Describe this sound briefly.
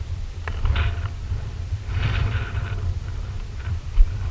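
Dirt bike engine idling.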